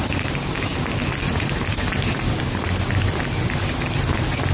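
A cat lapping liquid from a shallow bowl: faint, quick, irregular wet licking clicks, several a second.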